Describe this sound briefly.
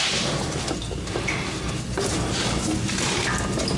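Hands working at a tractor's fuel filter.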